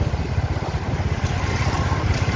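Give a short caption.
Small motorbike engine running steadily while riding along, with some wind noise on the microphone.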